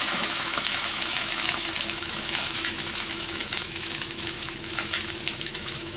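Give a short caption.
Cooking at a wok: ginger slices sizzling briefly in hot oil, clamshells clinking against each other.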